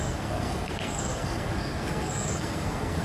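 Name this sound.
bird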